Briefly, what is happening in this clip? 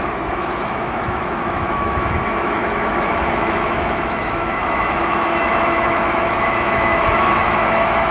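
Class 66 diesel-electric freight locomotive's two-stroke diesel engine running under power as it hauls a train of box wagons, a steady drone that grows gradually louder as it approaches.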